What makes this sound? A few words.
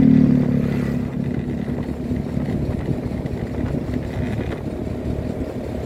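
motorcycle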